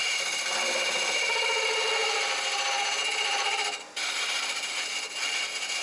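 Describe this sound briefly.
A turning tool cutting into a wooden yoyo blank spinning on a wood lathe: a steady scraping hiss with a high whine running through it, broken by several brief pauses as the tool comes off the wood.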